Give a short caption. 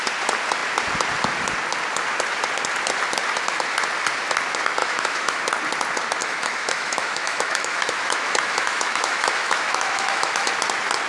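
Audience applauding.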